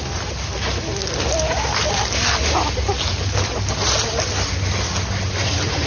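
Backyard chickens clucking, with a cluster of short calls about one and a half to two and a half seconds in and scattered light clicks.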